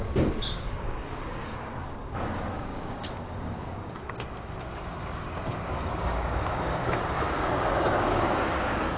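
A door knocks open at the start, then steady outdoor road-traffic noise with a low rumble, swelling as a car drives past about eight seconds in, with a few light clicks.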